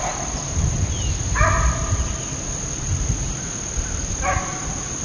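Beagles baying on a rabbit's trail: single short bays come every few seconds, about three in all. A steady high insect drone runs underneath.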